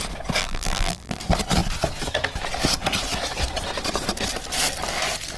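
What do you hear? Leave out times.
A small cardboard box being opened by hand, its flaps scraping, rubbing and tapping in an irregular string of sounds.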